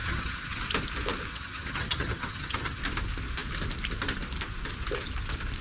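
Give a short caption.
Steady rain falling, with many individual drops ticking sharply on nearby surfaces.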